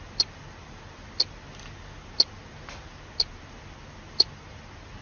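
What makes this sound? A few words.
timer tick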